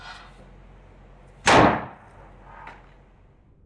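A plastic water bottle pressurised with a hand floor pump bursts with a loud, sudden bang about two seconds in. Before and after it come short hissing strokes of the pump.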